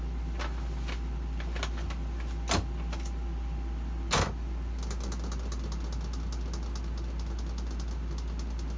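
Wooden cabinet doors being handled and pushed shut: a few light knocks and one sharp knock about four seconds in, then a run of fast light ticks for several seconds. A steady low hum runs underneath.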